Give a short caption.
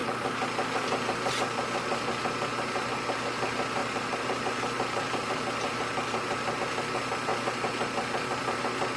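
Metal lathe running at high spindle speed: a steady motor and headstock hum with a fast, even pulse.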